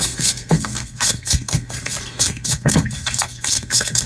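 A tarot deck being shuffled by hand: an irregular run of soft card slaps and flicks, a few a second.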